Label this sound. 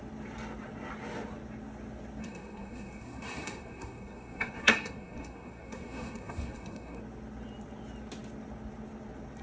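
boiling broth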